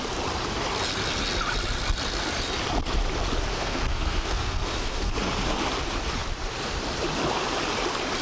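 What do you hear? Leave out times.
Strong wind buffeting the microphone in a steady low rush, with waves washing on the water.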